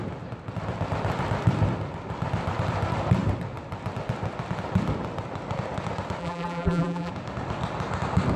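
A batteria, a long chain of ground-level firecrackers and petards, going off in rapid, continuous succession: a dense crackle with heavier bangs every second or two.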